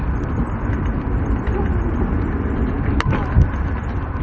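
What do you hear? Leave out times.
Mountain bike rolling along a dirt singletrack: the tyres rumble and crackle over the trail.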